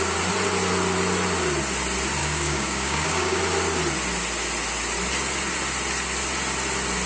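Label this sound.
forklift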